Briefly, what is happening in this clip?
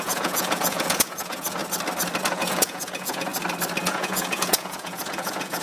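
Amanco hit-and-miss stationary engine running while belted to a wood saw bench.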